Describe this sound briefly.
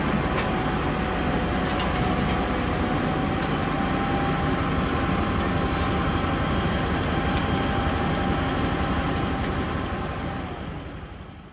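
Diesel engines of heavy construction machinery, a ready-mix concrete truck and excavators, running steadily.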